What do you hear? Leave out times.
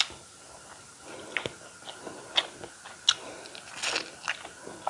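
Close-miked eating by hand.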